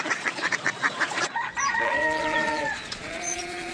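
Farmyard chickens: a run of quick, faint clucks, then a rooster crowing in drawn-out calls from about halfway through.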